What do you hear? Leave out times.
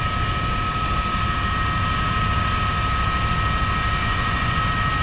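Helicopter cabin noise in steady flight.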